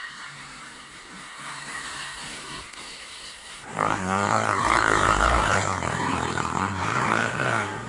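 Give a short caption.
Dirt bike engines.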